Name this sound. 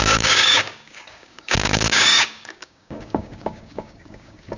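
impact wrench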